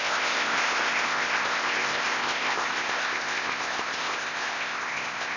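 Large crowd applauding steadily in an ice hockey arena.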